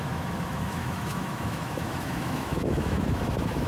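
Wind buffeting the microphone: a steady low rumble, with a few short knocks about three seconds in.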